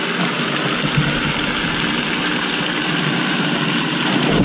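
Steady rushing hiss of a pond fountain's spray falling back onto the water. A low rumble joins in near the end.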